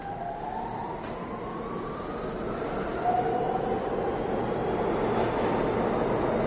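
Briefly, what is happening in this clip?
R160B subway train with Siemens propulsion pulling out of the station. Its motors give a rising whine as it gets under way, with a few sharp clicks.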